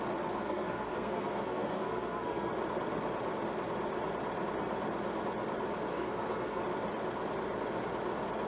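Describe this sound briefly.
Steady mechanical whir of a film projector running.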